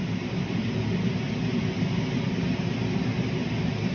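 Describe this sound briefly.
Steady hiss with a low hum of room background noise, under faint handling of satin cloth as it is folded into pleats.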